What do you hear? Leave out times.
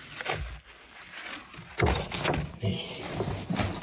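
Irregular knocks and thuds in a room.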